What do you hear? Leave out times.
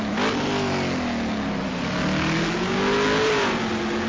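A car engine accelerating hard through the gears.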